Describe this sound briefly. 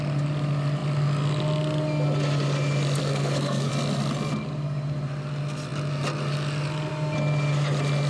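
CAT 259D compact track loader's diesel engine running steadily as the machine travels and pushes gravel, with the tracks and bucket scraping through the stones in surges. A reversing alarm beeps at times.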